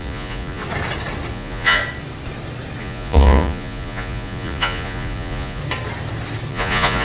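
Wooden spoon stirring food in a skillet, with a few light clicks and knocks of spoon on pan, about four in all, the loudest a dull knock about halfway through.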